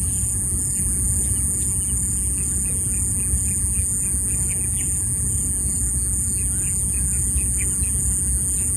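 Evening outdoor ambience: a steady high-pitched hiss, with faint short chirps repeating two or three times a second and a low rumble underneath.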